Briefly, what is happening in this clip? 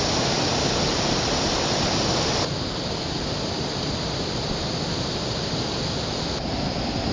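River water rushing over a low concrete weir and down rocky rapids: a steady, loud noise of falling and churning water.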